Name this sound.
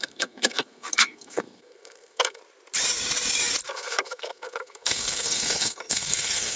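circular saw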